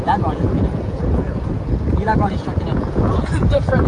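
Wind buffeting the camera microphone, a steady low rumble throughout, with a few brief snatches of voices.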